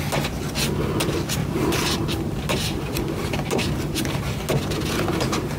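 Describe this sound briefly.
Paper pages of a hardcover book being turned by hand: faint, scattered rustles and soft flicks of paper.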